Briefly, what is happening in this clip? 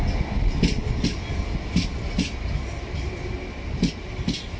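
GB Railfreight Class 66 diesel locomotive, with its EMD two-stroke V12 engine, passing through a station hauling loaded hopper wagons.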